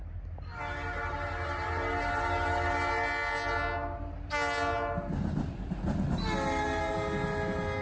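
Diesel locomotive horn blowing a long blast, then a short one about four and a half seconds in, then another long blast from about six and a half seconds. This is the long-long-short-long pattern of a grade-crossing signal. A steady low rumble of the passing train runs underneath.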